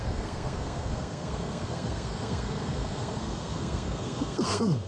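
Steady wind rumble on the microphone over a rippling river. About two-thirds of the way in there is a short vocal sound from the angler, falling in pitch.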